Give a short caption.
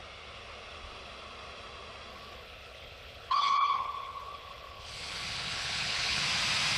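Steam hissing from LNER K4 Mogul locomotive 61994 The Great Marquess.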